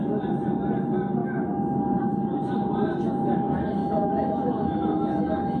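Electric commuter train running on the rails, heard from inside a carriage, with a steady high whine through most of the stretch. Another train passes close alongside near the start.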